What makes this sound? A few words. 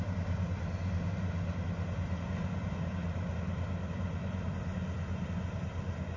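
combine harvester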